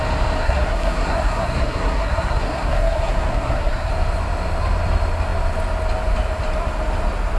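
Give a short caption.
A Class 66 diesel locomotive approaching slowly, its two-stroke EMD V12 engine giving a steady low rumble with a whine that slowly falls in pitch.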